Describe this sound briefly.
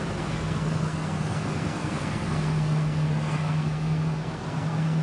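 Boat engine running with a steady low drone, mixed with wind noise on the microphone and water.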